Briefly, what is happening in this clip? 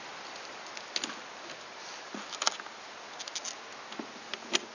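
Small metal screws and washers clicking and clinking against a plastic feed trough as they are picked up and handled: a dozen or so short, sharp clicks over a steady background hiss.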